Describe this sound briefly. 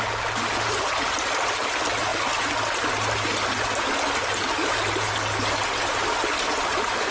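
Shallow mountain stream running over rocks, a steady, even wash of water.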